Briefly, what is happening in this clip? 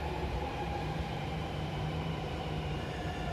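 MRT Jakarta train's IGBT-VVVF inverter and traction motors whining as it brakes into a station, the whine falling slowly in pitch as the train slows, over a steady rumble of wheels on rail.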